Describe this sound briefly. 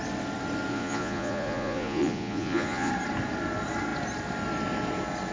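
Motor and propeller of a small model airplane flying overhead, a faint drone that wavers and slides in pitch as it circles.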